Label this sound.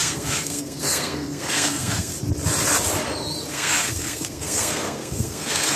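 gravel dust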